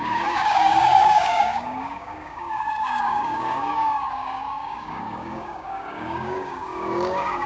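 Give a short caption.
Cars doing donuts: engines revved up and down over and over while the spinning rear tires screech steadily, with louder surges as the cars whip around.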